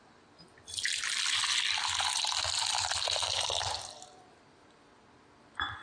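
Water running or pouring with a splashing, dripping sound for about three seconds, then a single sharp clink of a utensil or dish.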